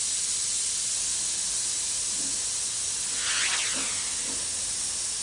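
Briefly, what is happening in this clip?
Steam cleaner's hand gun venting the last of the steam from its 4-litre boiler after the water has run out and the low-water warning has come on. A steady hiss that slowly weakens as the pressure falls.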